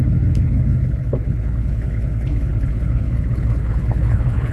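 GMC's 6.5-litre turbo-diesel V8 running steadily, a low even drone, with a few faint clicks over it.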